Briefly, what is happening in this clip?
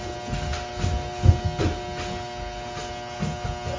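A steady electrical buzz runs throughout, with a handful of soft, irregular low thumps over it.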